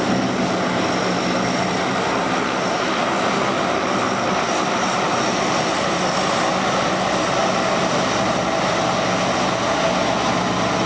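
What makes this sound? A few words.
turboprop aircraft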